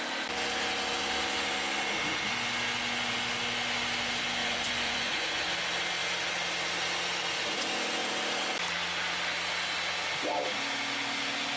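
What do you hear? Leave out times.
Longer LK5 Pro 3D printer printing.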